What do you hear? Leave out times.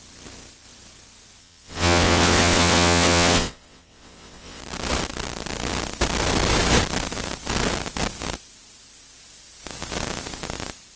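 Loud static hiss that comes and goes.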